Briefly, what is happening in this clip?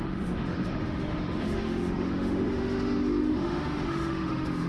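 Motorcycle engine under way, its pitch climbing and dropping again and again as the rider accelerates, shifts and backs off.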